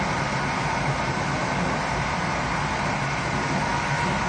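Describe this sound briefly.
Running noise of a passenger train's last coach at speed: wheels on the rails making a steady, even noise with a constant hum of tones mixed in.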